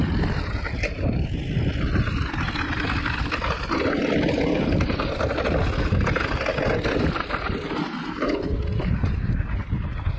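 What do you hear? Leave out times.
Giant Reign E+ e-mountain bike ridden down a rough enduro trail over roots and stones: a continuous rumble of tyres on the ground, with many quick knocks and rattles from the bike.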